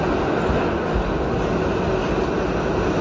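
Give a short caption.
R68A subway train running steadily at speed through a tunnel, an even rumble of wheels on rail heard from inside the rear car.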